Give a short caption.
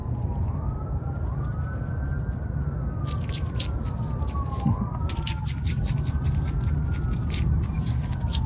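An emergency siren wailing, its pitch sweeping slowly up and down, with two wails overlapping, over a steady low hum.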